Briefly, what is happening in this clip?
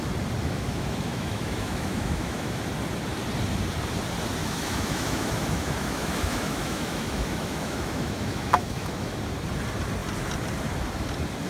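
Wind buffeting the microphone of a sail cart riding along the beach, over the steady wash of surf breaking on the shore.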